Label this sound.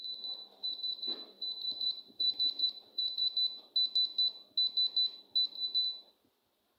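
gem tester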